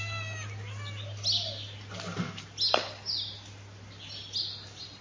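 Kitten mewing: a run of short, high calls that rise and fall in pitch, over a low steady hum that stops about halfway through.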